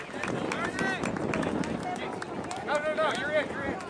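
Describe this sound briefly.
Outdoor voices of spectators and players talking and calling across the field, with many sharp clicks scattered throughout.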